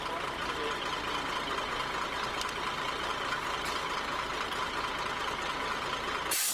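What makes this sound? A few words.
compressed air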